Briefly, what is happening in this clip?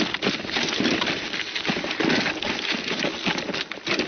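Gravel bike descending rocky singletrack: a steady crunching crackle of tyres over loose dirt and rock, broken by many sharp clicks and knocks as it goes over the bumps.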